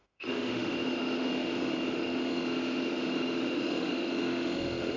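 Hilti Nuron TE 4-22 cordless SDS rotary hammer drilling into a concrete block with its dust-removal attachment, starting abruptly about half a second in and running steadily.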